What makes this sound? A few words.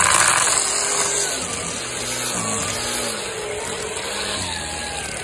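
string trimmer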